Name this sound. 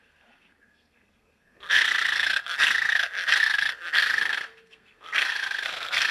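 parrot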